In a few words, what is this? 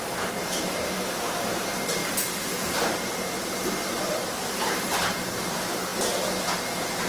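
paintbrush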